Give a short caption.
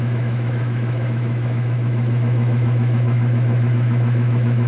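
KitchenAid Superba KAWS850LT1 direct-drive top-load washer agitating a full load: a steady motor hum.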